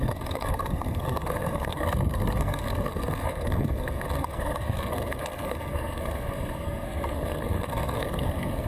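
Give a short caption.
Downhill mountain bike ride heard from a GoPro on the bike.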